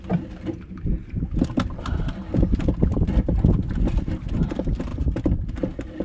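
Irregular knocks and splashes of water slapping against a small fishing boat's hull, over a steady low rumble of wind on the microphone.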